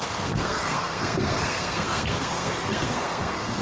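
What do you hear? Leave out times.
Several 1/10-scale electric RC buggies racing on a carpet track: their motors whine up and down in pitch as they accelerate and brake.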